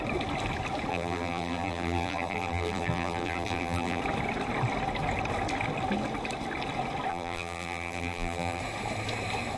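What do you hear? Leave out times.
Underwater sound picked up by a dive camera in its housing: a steady watery hiss scattered with many small clicks and crackles.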